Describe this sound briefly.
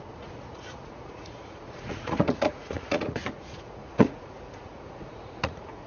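Knocks, scuffs and clothing rustle as a person settles onto a white plastic patio lounge chair and shifts about.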